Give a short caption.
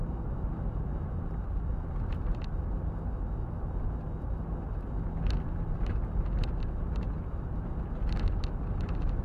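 Car cruising at highway speed, heard inside the cabin: a steady low rumble of tyres and engine.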